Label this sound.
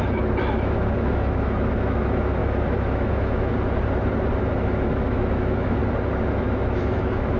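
vehicle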